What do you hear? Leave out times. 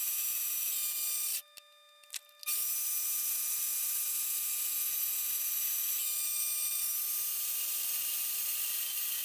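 Mini lathe running while a carbide tool turns down mild steel round stock: a steady high motor and gear whine over a hiss, shifting pitch a few times.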